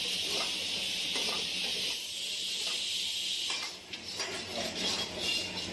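Chopped vegetables and dried red chillies sizzling in hot oil in a steel wok, a steady hiss. About four seconds in the hiss drops away and a metal ladle scrapes and taps against the wok.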